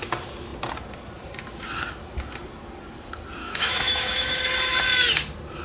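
Small motor of a cordless electric precision screwdriver whining steadily for about a second and a half as it turns a small screw in a camcorder body, its pitch sagging slightly as it stops. A few faint clicks come before it.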